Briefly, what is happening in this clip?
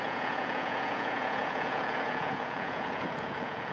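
Caterpillar 826C landfill compactor's diesel engine idling steadily, heard up close.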